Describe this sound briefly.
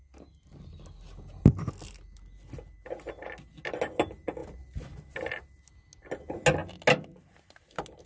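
Metal spanner clicking and clinking on the top-mount nut of a front shock absorber as it is worked back and forth in short strokes, in repeated clusters of sharp clicks with brief pauses between.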